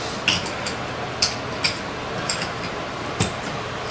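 Light, hard plastic clicks and taps, about six of them at irregular intervals, as a small toy action figure and its plastic battle controller are handled and snapped together.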